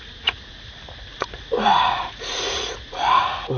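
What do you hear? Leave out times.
Crisp lettuce leaves rustling and crunching in short bursts as they are handled and bitten.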